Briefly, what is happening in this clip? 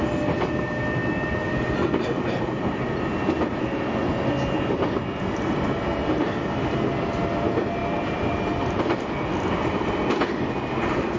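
JR East E131 series 600 subseries electric train running at speed, heard from the front car: a steady rolling rumble with wheel clicks over rail joints.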